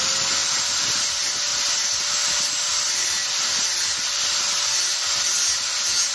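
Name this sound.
angle grinder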